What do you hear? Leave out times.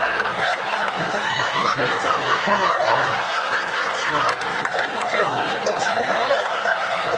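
Sitcom studio audience laughing, many voices overlapping without a break: a laugh track.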